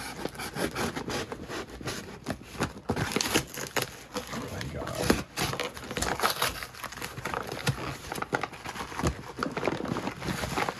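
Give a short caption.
Cardboard box wrapped in packing tape and plastic film being cut with a folding knife and torn open by hand: irregular crackling, scraping and ripping of tape, film and cardboard.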